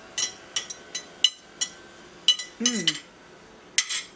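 Metal fork and knife clinking and scraping against a plate while a pancake is cut, about a dozen sharp clinks with a short ring, in clusters. A brief hum of a voice comes in about three seconds in.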